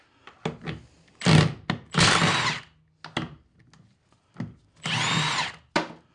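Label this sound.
impact wrench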